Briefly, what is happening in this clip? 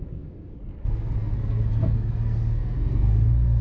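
2007 Toyota FJ Cruiser's 4.0-litre V6 running as the truck drives over dirt.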